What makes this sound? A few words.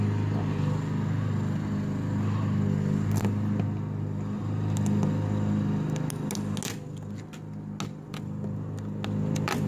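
vinyl wrap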